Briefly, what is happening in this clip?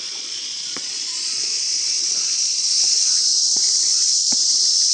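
A dense insect chorus.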